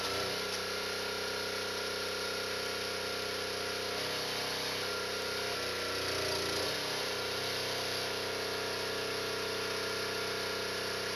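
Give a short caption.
Small gasoline engine of a hydraulic log splitter running steadily.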